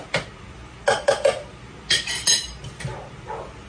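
Plastic Ninja blender pitcher and its blade shaft being handled: a few hard knocks, three loud ones a little after a second in, then two bright clinks about two seconds in, followed by faint handling noise.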